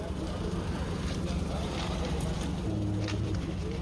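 A vehicle engine idling steadily, a low even rumble, with faint voices of people talking in the background.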